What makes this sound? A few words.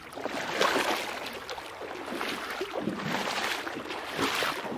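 water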